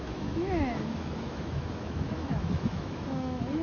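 Steady wash of ocean surf breaking on a sandstone rock shelf, with brief snatches of a voice about a second in and near the end.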